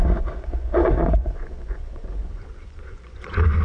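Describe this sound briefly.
Muffled underwater rumble and gurgling picked up by a speargun-mounted camera in its waterproof housing.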